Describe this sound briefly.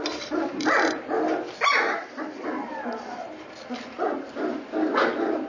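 Young Belgian Shepherd Malinois puppies whimpering and yipping in short, high, sliding cries.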